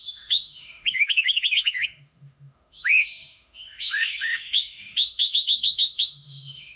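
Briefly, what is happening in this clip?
Red-whiskered bulbul singing.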